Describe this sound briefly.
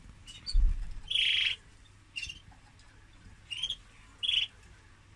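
Caged European goldfinch singing.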